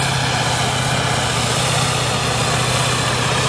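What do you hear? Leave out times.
Kirovets K-700 tractor's turbo-diesel engine running flat out under full load as it drags a tractor-pulling brake sled, a loud, steady drone that does not let up.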